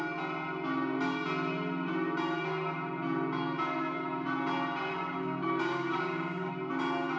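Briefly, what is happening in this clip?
A festive peal ('doppio') of several swinging church bells in a bell tower, their strikes at different pitches overlapping in an irregular, continuous sequence.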